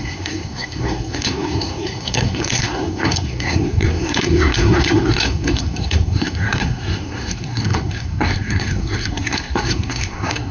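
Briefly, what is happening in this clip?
Wolfdog gnawing and tearing at a chew treat and its paper wrapping: faint, irregular crunches and crinkles.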